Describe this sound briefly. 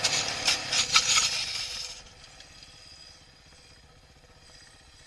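Motorcycle engine running hard with a buzzy, pulsing note, swelling in two loud spells as it is revved and accelerated.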